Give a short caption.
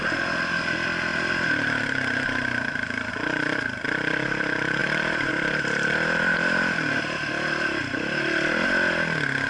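Dirt bike engine rising and falling in pitch over and over as the throttle is worked along a rough bush track, with a steady high whine running under it.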